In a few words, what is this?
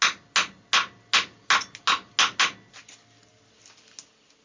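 hammer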